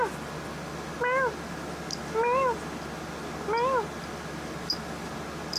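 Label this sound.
cat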